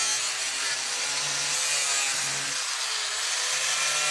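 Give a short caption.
A 4.5-inch angle grinder with a cutoff wheel running continuously as it cuts the slats out of a plastic Jeep Wrangler grille. Its pitch sags and recovers again and again as the wheel bites into the material and frees up.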